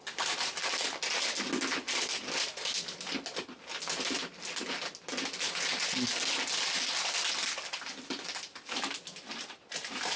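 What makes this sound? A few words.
snack bag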